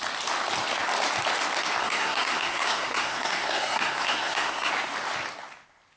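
Audience applauding, a dense patter of many hands clapping that dies away about a second before the end.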